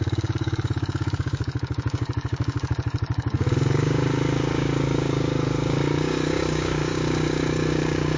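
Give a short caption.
Yamaha Moto-4 quad's single-cylinder engine running steadily under way.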